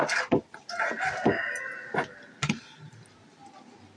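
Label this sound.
knife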